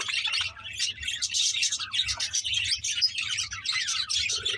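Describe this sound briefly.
A flock of budgerigars chattering and chirping, a dense mass of high twittering calls.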